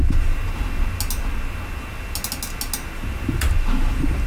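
Scattered computer keyboard key presses and mouse clicks: a click at the start, a pair about a second in, a quick run of clicks midway and one more near the end.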